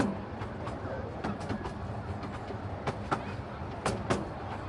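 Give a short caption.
Miniature railway coaches rolling along the track, heard from aboard: a steady rumble with irregular clicks and knocks of the wheels over the rail joints.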